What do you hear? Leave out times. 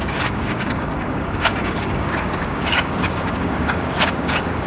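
A plastic 3x3 puzzle cube being turned by hand: faint, irregular clicks and clacks as its layers are rotated.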